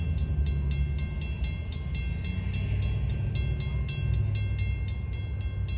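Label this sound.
train horn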